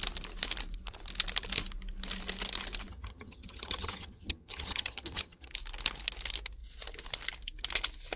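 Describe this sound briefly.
A wafer biscuit packet being crinkled and torn open by hand, with a long run of irregular sharp crackles and rustles.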